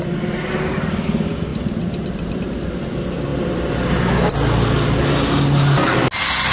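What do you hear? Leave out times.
Electric angle grinder grinding a steel sickle blade.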